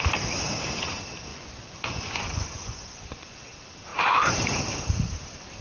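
A few sharp snaps and a short loud rustle just after four seconds in, of cut pine branches and brush being handled, over a steady high drone of insects.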